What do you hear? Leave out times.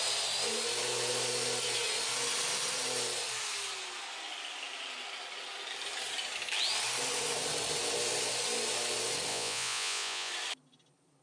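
Angle grinder with a sanding disc sanding the edges of a hardwood speaker cabinet: a steady motor whine with a hiss of abrasion, its pitch wavering as the disc is worked into the wood.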